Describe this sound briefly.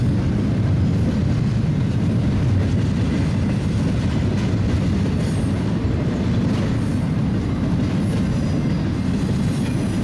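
Double-stack intermodal freight train's well cars rolling past at steady speed: a loud, continuous rumble of steel wheels on rail, with a few faint clicks here and there.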